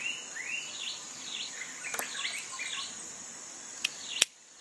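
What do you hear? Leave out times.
Outdoor ambience: birds singing in repeated runs of quick falling notes over a steady high insect drone, with a few sharp clicks scattered through.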